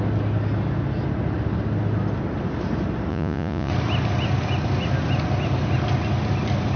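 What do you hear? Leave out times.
A steady low rumble with indistinct voices and a few short, high chirps.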